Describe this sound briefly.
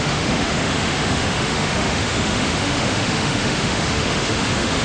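Rushing water of a mountain waterfall cascading over boulders, a steady loud rush.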